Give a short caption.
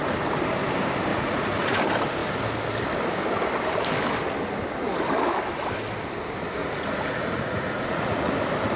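Small Black Sea waves breaking in the shallows and washing up a sandy beach.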